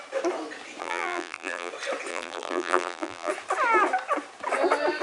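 Three-day-old Hovawart puppies suckling, giving short high squeaks and whimpers that rise and fall, the clearest about a second in and about four seconds in. Many small clicks of sucking run through it.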